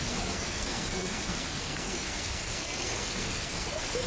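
Cyclone-force wind and rain making a steady, unbroken rush of noise as coconut palms thrash in the storm.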